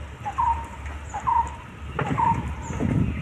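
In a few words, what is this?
bird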